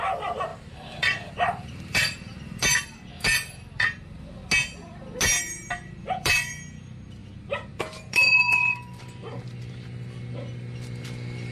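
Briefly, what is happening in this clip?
Sledgehammer striking a steel tyre lever driven in at the bead of a truck tyre on its steel rim to break the bead.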